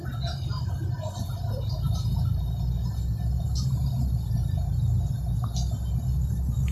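Steady low rumble of engine and road noise heard inside a moving bus, with a couple of light rattles.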